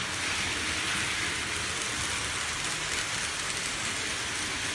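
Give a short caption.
Several battery-powered Plarail toy trains, the yellow Seibu 9000 series among them, running together on plastic track: a steady whir of small motors and gears with wheels rattling on the track.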